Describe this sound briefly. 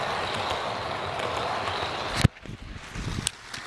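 HO-scale model train, a quadruple-headed string of locomotives led by a model steam engine, running past on sectional track.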